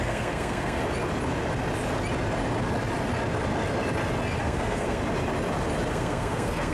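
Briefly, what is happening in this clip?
Double-stack intermodal container cars of a long freight train rolling past. The steel wheels on the rails make a steady, unbroken rumble and clickety-clack, with faint short squeaks here and there.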